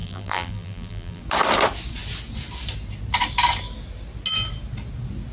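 Metal tools and small engine parts clinking as a motorcycle cylinder head is taken apart: a few separate clinks, the loudest about one and a half seconds in, and a later one that rings briefly.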